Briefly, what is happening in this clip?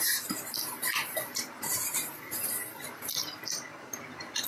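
Close-miked chewing of a mouthful of bakso meatball and tetelan beef trimmings, with wet mouth clicks and smacks at irregular intervals.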